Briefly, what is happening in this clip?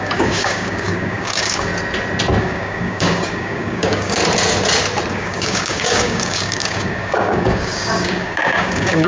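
Intermittent clinks and knocks of serving utensils against dishes as cooked chicken is moved onto a plate.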